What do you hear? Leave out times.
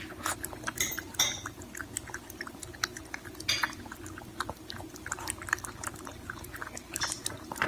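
Toy poodles lapping milk from a bowl.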